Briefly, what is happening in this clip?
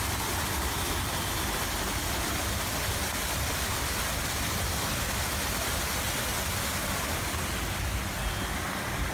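Water-dance fountain with many jets spraying and splashing back into its basin: a steady, unbroken rush of falling water.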